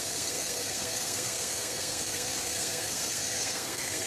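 Carrots sizzling steadily in a hot frying pan of butter and chicken stock.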